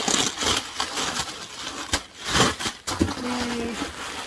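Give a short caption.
White tissue paper rustling and crinkling as it is torn at the sticker and pulled open by hand.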